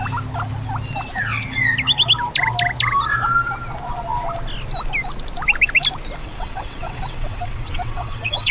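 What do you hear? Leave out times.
Small birds chirping and twittering in short quick notes, mixed with rapid little clicks and squeaks that fit guinea pigs chewing grass close by, over a steady low hum.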